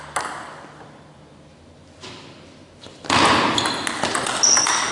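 Table tennis ball ticking off the table and rubber bats: a couple of light taps as the server gets ready, then from about three seconds in a fast rally of sharp, echoing hits.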